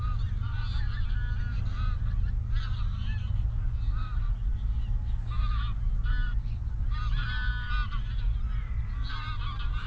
kekerdom, wild gooses
At a harvested field close o the dam. A large group of wild gooses, gathering and flying away.
international ambiences and topographic field recordings